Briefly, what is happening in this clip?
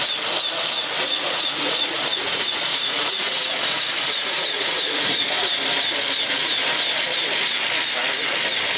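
Working Meccano model mechanism running: a fast, even mechanical clatter of small metal parts, with voices chattering in the background.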